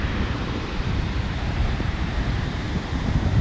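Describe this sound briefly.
Glacial meltwater stream rushing through a narrow rock channel: a steady whitewater rush. Wind buffets the microphone underneath it.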